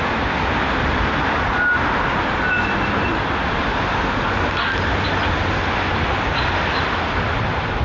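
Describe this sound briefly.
Steady road traffic noise from cars passing on a busy road, with a low rumble.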